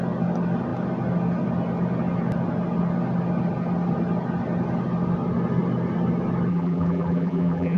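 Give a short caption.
A steady machine hum indoors, holding one low droning tone with fainter overtones above it and no change in level throughout.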